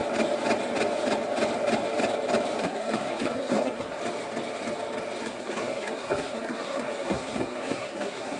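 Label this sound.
milling machine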